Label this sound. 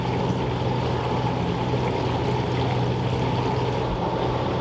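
machine hum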